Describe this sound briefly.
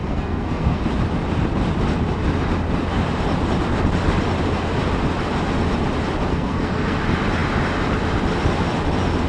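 Suzuki GSF1250 Bandit's inline-four engine running under way, with wind and road noise.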